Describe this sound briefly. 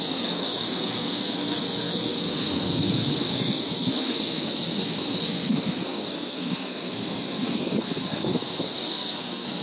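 Outdoor street ambience with a steady high-pitched hiss throughout.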